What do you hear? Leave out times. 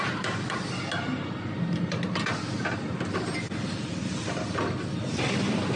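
Sharp metal knocks and clinks of steel airport-chair parts being fitted together by hand.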